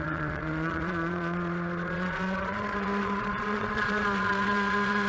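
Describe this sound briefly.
A 125cc two-stroke TaG kart engine running hard under load.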